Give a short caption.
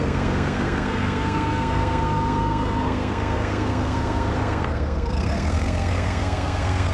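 Cordless blower whining, its motor speed dropping and picking up again several times as the trigger is eased and squeezed, over the steady running of a Bizon combine harvester's SW 400 diesel engine.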